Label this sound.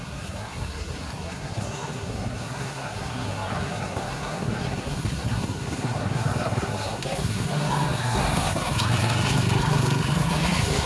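vehicle engine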